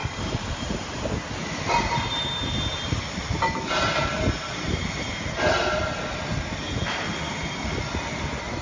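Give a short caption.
CNC thread-cutting machine for gas cylinders running, with scattered metallic clanks and short squeals.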